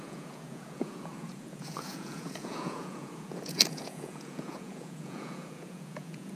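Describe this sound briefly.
Sticks and brush being handled and moved by hand: scattered rustling with several sharp cracks and snaps.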